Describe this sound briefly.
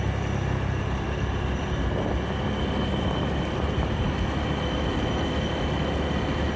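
A vehicle's engine running steadily while driving along a road.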